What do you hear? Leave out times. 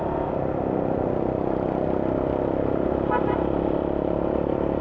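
Motorcycle engine running as the bike is ridden along a winding road, heard from on board.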